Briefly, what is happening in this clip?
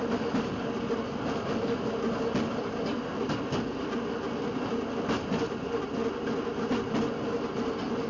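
Small engine of a railroad motorcar (speeder) running steadily as the car rolls along the track, heard from on board.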